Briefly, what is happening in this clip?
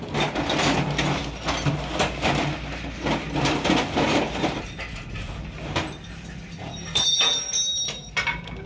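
Metal tools and engine parts clinking and clattering on a steel workbench.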